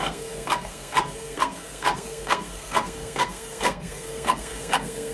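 Canon PIXMA TS3160 inkjet printer printing a page: the print-head carriage shuttles back and forth with a regular clack about twice a second, and a short steady hum between the clacks.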